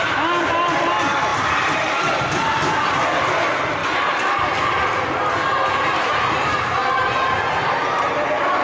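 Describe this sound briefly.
Volleyball rallies in a sports hall: the ball is struck and hits the floor with sharp smacks, while a crowd of young spectators shouts and cheers without a break.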